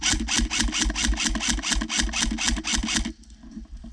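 AR-style airsoft rifle firing one sustained burst of about three seconds, about five or six shots a second, with a steady mechanical whir under the shots. The burst cuts off suddenly.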